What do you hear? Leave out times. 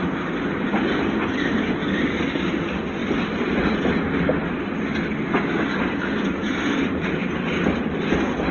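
Container freight train rolling past close by: a steady, loud rumble of steel wheels on rail, with frequent irregular clicks and knocks as the wheels pass over rail joints.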